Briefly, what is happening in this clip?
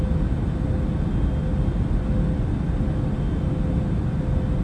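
Steady low rumble of a car driving, heard from inside the cabin, with a faint steady hum above it and no change in speed.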